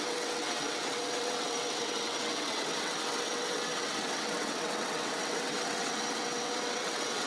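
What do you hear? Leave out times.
Hoover PowerScrub XL Pet upright carpet cleaner running steadily while being pushed over carpet: a loud, even rushing noise of its suction motor with a steady whine on top.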